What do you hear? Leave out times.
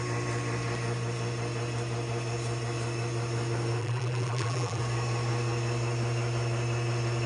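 A two-group commercial espresso machine's electric pump motor running with a steady hum while water runs through both group heads.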